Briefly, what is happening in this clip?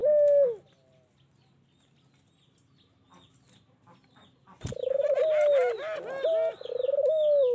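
Ringneck dove (puter) cooing.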